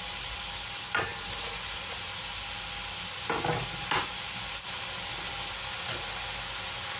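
Onions and frozen mixed vegetables sizzling steadily in a pot on a gas stove, with a sharp knock a little over half a second in and a short clatter about three and a half seconds in as chopped vegetable cubes are added to the pot.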